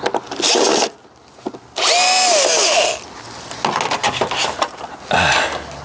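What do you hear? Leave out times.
Cordless drill-driver whirring in short bursts, speeding up and slowing down as it backs out the screws to open a neon flex light fitting.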